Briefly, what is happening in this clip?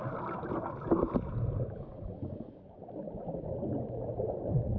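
Muffled underwater noise: bubbling and rushing water picked up through the camera housing.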